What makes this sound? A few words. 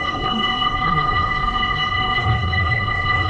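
crossing bell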